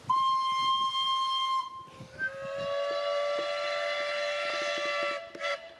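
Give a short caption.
Steam whistle of the narrow-gauge Hunslet quarry saddle-tank locomotive Maid Marian, sounding two blasts.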